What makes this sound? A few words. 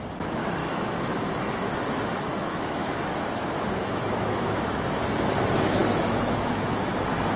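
road traffic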